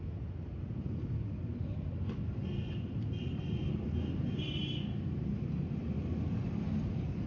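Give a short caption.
A steady low engine rumble.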